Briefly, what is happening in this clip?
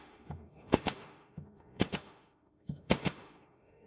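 Nail gun firing into wooden lattice slats.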